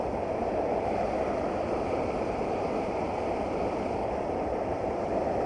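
Fast river water rushing and churning through white-water rapids, a loud, steady rushing noise with no let-up.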